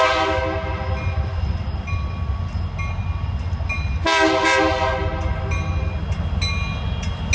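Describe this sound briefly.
Union Pacific SD70M-led freight train sounding its air horn in a horn show.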